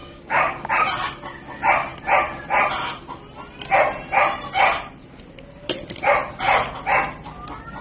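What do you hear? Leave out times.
Chickens calling over and over in short groups of two or three clucking notes.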